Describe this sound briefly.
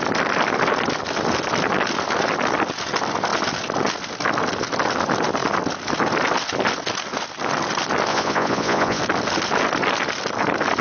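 Mountain bike ride noise on a rough forest dirt trail: a continuous rattle and rush of tyres and bike over the bumps, full of small knocks and clatters, with wind on the microphone.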